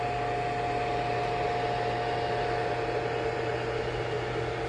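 Presto Dehydro food dehydrator running mid-cycle while drying apple slices: its fan blows with a steady hum and a constant whine.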